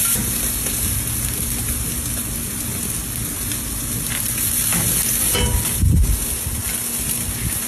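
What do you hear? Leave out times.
Ribeye steaks sizzling on a charcoal grill grate, with a few sharp clicks and knocks as metal tongs turn them.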